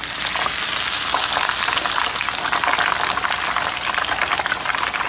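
Battered tilapia fillets shallow-frying in hot oil in a pan, with a dense, steady crackling sizzle.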